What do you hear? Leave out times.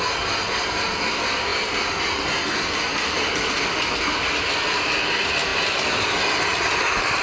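Bachmann model steam train running on its track: a steady whirring hiss of the motor and wheels.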